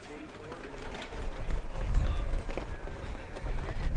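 Wind buffeting the microphone: a low, rumbling noise that grows stronger about halfway through, under faint background voices.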